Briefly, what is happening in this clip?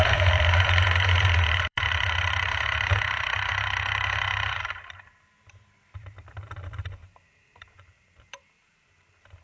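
Rotax Mini Max two-stroke kart engine running steadily.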